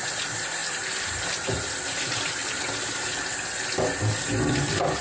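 Kitchen tap running steadily into the sink while a pan with rice stuck hard to it is washed out. A few knocks of the pan near the end, the last one the loudest.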